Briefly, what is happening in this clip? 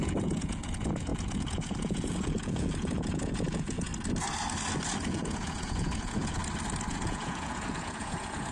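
Massey Ferguson 240 tractor's three-cylinder diesel engine running near idle, its level rising and falling.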